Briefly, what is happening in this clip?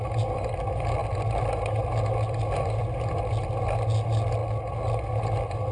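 Steady wind and road rumble on a bicycle-mounted camera while a road bike climbs a gravel and rock road.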